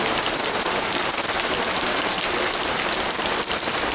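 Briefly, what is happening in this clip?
Heavy rain pouring steadily onto a street: a constant hiss with a dense crackle of individual drops splashing.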